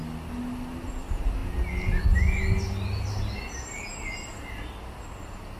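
Small birds chirping in short high notes, busiest around the middle, over a low rumble that swells and fades at the same time.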